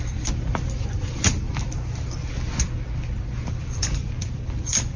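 Clothes hangers clicking on a clothing rail as T-shirts are pushed along one by one: about five sharp clicks spaced a second or so apart, over a low steady hum.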